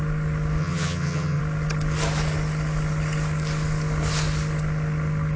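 Steady low electric hum with a few faint overtones, unchanging throughout. There are faint brief soft noises about a half, one and a half and four seconds in.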